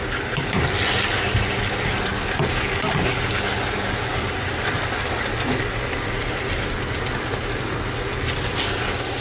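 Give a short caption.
A wooden spatula stirring and scraping fish cakes and onions in a frying pan, with scattered clicks and knocks against the pan.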